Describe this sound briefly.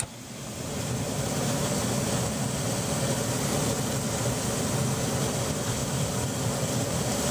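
Trane XB90 gas furnace running steadily, its inducer draft motor whirring and the gas burners firing with a constant rush.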